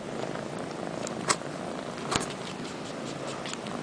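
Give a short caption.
Kittens purring steadily, with wet slurping and sucking clicks as a kitten suckles on its own long fur in place of its mother's nipple. A few sharp clicks stand out.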